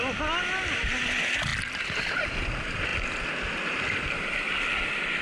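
Ocean whitewater washing around a surfboard: a steady rush of water with a sharp splash about one and a half seconds in.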